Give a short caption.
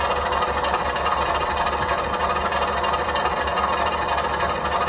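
HO-scale diesel locomotive's DCC sound decoder playing a steady idling engine through its small speaker, with a pulsing low rumble. The Walthers 90-foot motorised turntable's drive turns the bridge underneath it.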